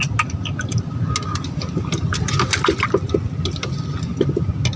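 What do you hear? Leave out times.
Scattered small clicks and knocks of fishing rods and spinning reels being handled on a bamboo raft deck.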